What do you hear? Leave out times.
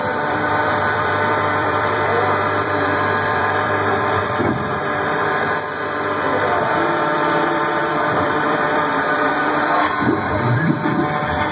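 CNC foam router running as it carves foam: its motors whine in several rising and falling pitch glides as the axes speed up and slow down, over a steady high tone.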